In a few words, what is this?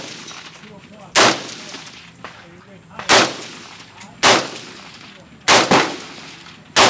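rifle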